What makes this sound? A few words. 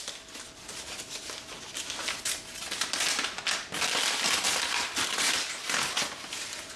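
paper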